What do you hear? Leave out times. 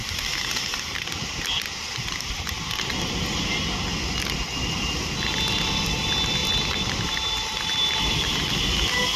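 Rain and wet-road traffic: a steady hiss of rain and tyres on water with vehicle engines running beneath.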